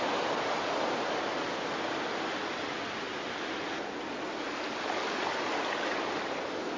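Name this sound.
waves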